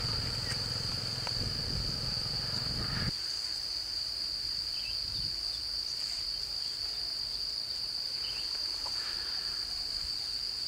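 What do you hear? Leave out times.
Steady high-pitched insect chirring.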